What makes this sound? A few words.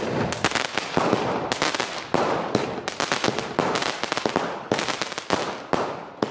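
fireworks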